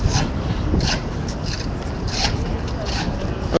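Rubbing and scraping of a handheld phone's microphone being handled, over a background of voices and street noise. The audio cuts out for a moment near the end.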